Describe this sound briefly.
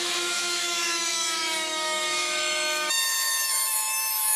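Table router spinning a Freud drawer-pull bit, a steady high whine.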